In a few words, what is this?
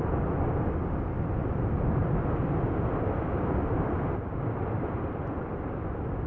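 volcanic eruption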